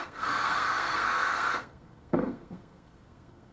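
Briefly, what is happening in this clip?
Cordless drill driving a screw into pine boards: a short blip.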